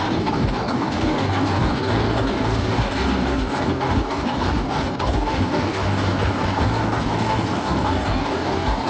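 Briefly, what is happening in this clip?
Stationary engine on a sugarcane-juice cart running steadily with an even, throbbing beat.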